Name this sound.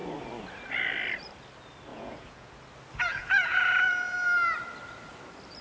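rooster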